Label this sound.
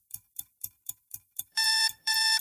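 alarm clock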